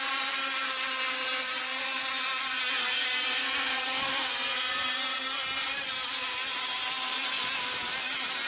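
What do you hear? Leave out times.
Small two-stroke engine of a radio-controlled racing boat running at high revs: a steady, high-pitched buzzing whine that wavers slightly in pitch.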